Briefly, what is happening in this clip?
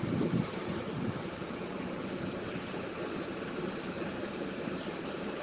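Heavy diesel engine of a BharatBenz tipper truck running steadily as it manoeuvres, with a few knocks.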